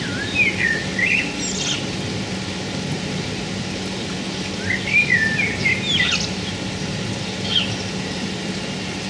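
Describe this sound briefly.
Birds singing outdoors.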